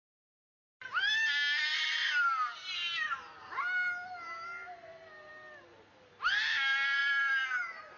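Angry cat yowling: long, wavering, high-pitched wails that bend up and down in pitch. A second of dead silence comes just after the start, then a loud yowl, quieter wailing, and a second loud yowl near the end.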